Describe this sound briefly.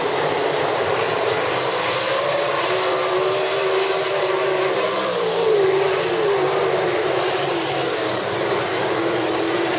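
World of Outlaws winged sprint cars racing on a dirt oval, their 410 V8 engines running at full throttle in a continuous loud drone.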